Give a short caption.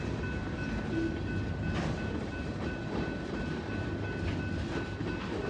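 Freight train cars rolling past at a grade crossing: a steady low rumble with the clickety-clack of wheels over rail joints and a few sharp clanks. A steady high ringing tone runs over it, the crossing's warning bell.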